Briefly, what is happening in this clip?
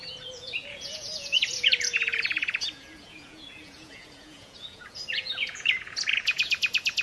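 Songbirds singing in loud bursts of rapid trills and chirps over a faint steady rush of flowing water.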